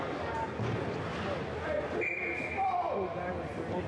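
Spectators chattering in an ice hockey rink. About two seconds in, a single steady whistle blast sounds for just under a second: a referee's whistle.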